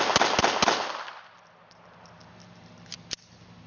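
FN Model 1910/22 pistol in 7.65 mm (.32 ACP) fired in a rapid string, about four shots a second, with the last shot about a second in and its echo dying away. Two sharp clicks follow a little after three seconds.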